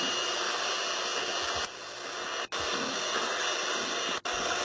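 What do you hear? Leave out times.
Electric hand mixer running steadily, its beaters whisking cake batter in a bowl.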